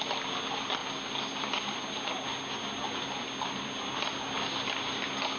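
Hooves of many horses walking on a paved street: a continuous, irregular clatter of hoofbeats.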